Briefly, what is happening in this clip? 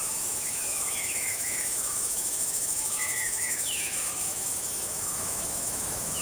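Jungle ambience: a steady, high-pitched insect chorus, with short descending bird calls scattered over it and a soft regular pulsing call beneath.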